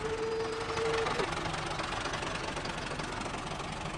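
Tractor engine running steadily with a fast, even knock. A brief steady whine sits over it for about the first second and a half.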